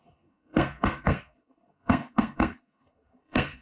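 Gloved fingers tapping on a closed corrugated cardboard box, in quick runs of three sharp taps.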